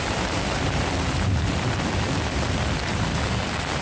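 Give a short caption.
Heavy rain falling steadily, with low rumbles of thunder swelling and fading several times.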